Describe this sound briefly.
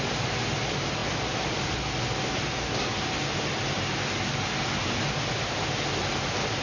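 Steady machinery noise of a trawler's onboard fish-processing line, with conveyors and processing machines running.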